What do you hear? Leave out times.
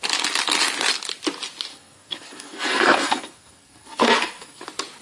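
Unboxing handling noise: a cardboard box and its inner packaging sliding and rustling, plastic bags crinkling, and items knocking as they are set down on a table, in irregular bursts with short pauses.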